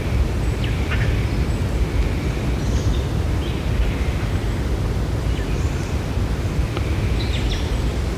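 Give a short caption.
Gang-gang cockatoos calling.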